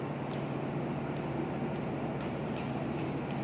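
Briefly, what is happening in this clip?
Steady drone of a ship's machinery and ventilation filling an enclosed steel cargo deck, with a constant low hum underneath. A few faint sharp knocks sound over it.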